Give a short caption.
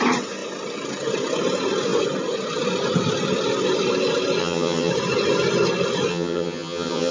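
Sonalika diesel tractor engine running steadily with its hydraulic tipping trailer raised to dump soil.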